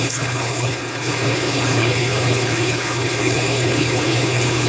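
Countertop blender motor running steadily, puréeing tomatillo salsa verde, with a steady low hum under the whirring; the sound dips briefly about a second in.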